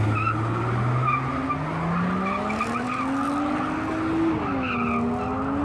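Race cars accelerating hard away from a drag-race start, the engine note climbing steadily, dipping about four and a half seconds in at a gearshift, then climbing again.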